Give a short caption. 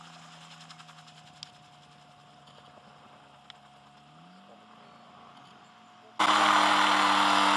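Sportcopter Lightning gyrocopter's engine running at a distance, fading.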